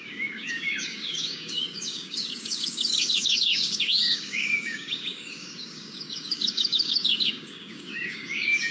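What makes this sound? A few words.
birds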